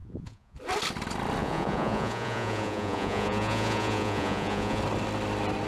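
1979 Lawnboy 5247 mower's OMC F-100 two-stroke engine catching about half a second in after a few clicks, then settling into a steady run whose pitch wavers briefly before holding even.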